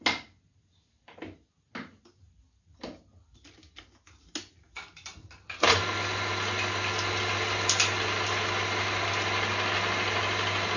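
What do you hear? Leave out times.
Benchtop milling machine's motor and spindle running steadily with a low hum, drilling and reaming holes in an aluminium crank web.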